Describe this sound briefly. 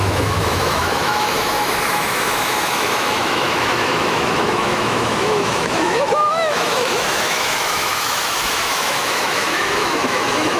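Steady rushing wind and water noise on a tilting tumble-tower ride as it swings its riders.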